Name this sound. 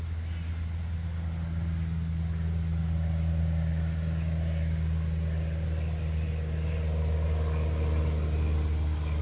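engine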